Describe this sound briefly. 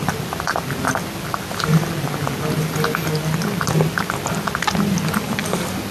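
Domestic cat eating wet cat food chunks from a glass bowl: faint, irregular chewing with small wet clicks.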